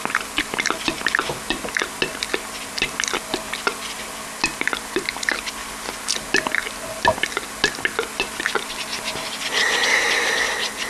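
Close-miked ASMR mouth sounds: quick, irregular wet clicks and pops of tongue and lips, several a second. From about nine seconds in, the clicks give way to soft breathy hissing.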